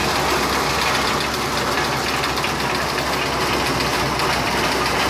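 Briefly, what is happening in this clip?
Motorised corn sheller running steadily, its engine and threshing mechanism making a loud, continuous mechanical noise.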